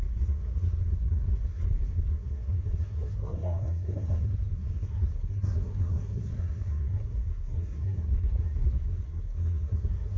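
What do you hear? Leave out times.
Steady low rumble of a four-wheel-drive vehicle crawling over a rough, rocky trail, heard from inside the cab.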